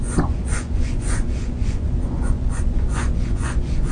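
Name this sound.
pencil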